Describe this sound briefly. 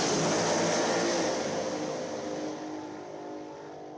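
Two small-tire no-prep drag cars launching side by side at wide-open throttle, their engines climbing in pitch as they run down the track.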